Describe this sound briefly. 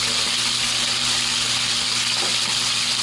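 Salmon head pieces frying in hot oil in a pan: a steady sizzle, with a few small pops in the latter part.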